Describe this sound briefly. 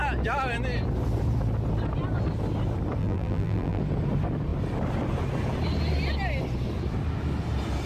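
Wind buffeting the microphone over the steady low rumble of the engine and tyres, heard from the open bed of a moving pickup truck.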